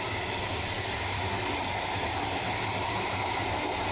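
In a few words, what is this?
freight train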